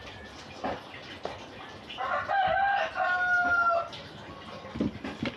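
A rooster crowing once near the middle: one call of about two seconds, its last note held long and falling slightly. A few light knocks come near the end.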